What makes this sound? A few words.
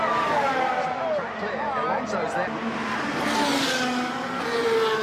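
race car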